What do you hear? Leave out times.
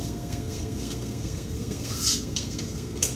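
Light plastic clicks and knocks as a personal blender cup, its blade unit screwed on, is handled, turned over and set onto the motor base, over a steady low background hum.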